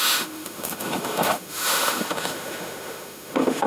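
Soft rubbing and scraping as a trading-card box set is handled and opened, with two sharp knocks near the end.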